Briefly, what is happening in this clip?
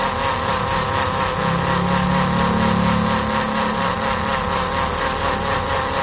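Electric spice blender running steadily with water in the jar. This is a long leak test of its repaired blade assembly, whose worn bushing has been replaced with a bearing.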